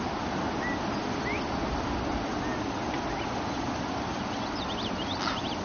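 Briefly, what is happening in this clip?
Outdoor ambience dominated by a steady, high-pitched insect chorus trilling without a break, with a few faint short chirps here and there.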